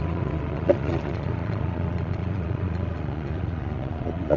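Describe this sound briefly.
Steady engine and road hum of a vehicle driving along, heard from inside the cabin.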